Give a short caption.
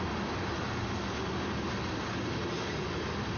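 Coal hopper cars of a unit freight train rolling past at close range: a steady rumble and clatter of steel wheels on rail, with faint steady high squealing tones above it.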